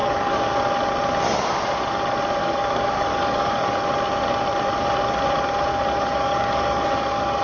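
Bridgeport EZ Trak DX milling machine running, a steady mechanical hum with a constant whine, as its table traverses along the X axis. A short falling swish about one and a half seconds in.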